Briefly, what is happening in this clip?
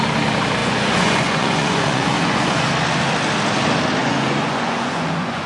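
Street noise with voices.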